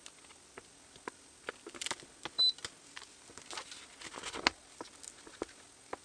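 A printed heat-transfer sheet being handled and its paper backing peeled off: scattered crackles and rustles of stiff paper. A short high beep sounds about two and a half seconds in.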